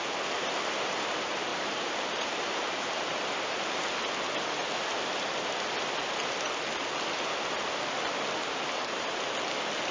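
Steady rush of water running high through a cave, an even hiss-like roar that holds one level and fades out near the end.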